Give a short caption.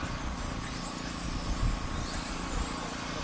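1/10-scale electric front-wheel-drive RC touring cars racing, their motors making a faint high whine that rises and falls as they speed up and slow down, over an uneven low rumble.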